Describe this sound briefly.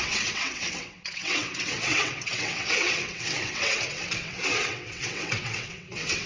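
Hand-cranked RIDGID closet auger working down a clogged toilet: its cable rattles and scrapes in the porcelain trap while the bowl water churns. It goes in uneven pulses.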